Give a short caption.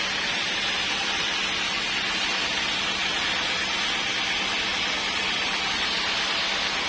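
Band sawmill running steadily at a constant pitch and level while idling, not yet cutting.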